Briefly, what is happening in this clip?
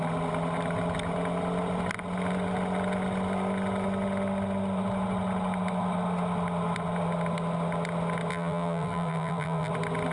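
Honda CBR929RR's inline-four engine pulling at high revs, its pitch climbing slowly.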